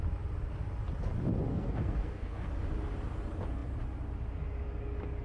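Steady low rumble of a heavy diesel engine idling, with a constant faint hum over it and a brief swell about a second in.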